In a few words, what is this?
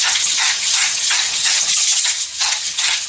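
pepper mill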